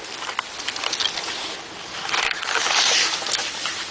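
Rustling and a few sharp clicks from walking in dry grass and fallen leaves, with a louder stretch of rustling a little past halfway.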